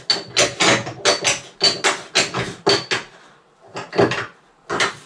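Plastic wrapping crinkling and rustling in quick bursts, about three a second, as drain parts are handled inside it. It pauses a little over two and a half seconds in, then a few more crinkles follow.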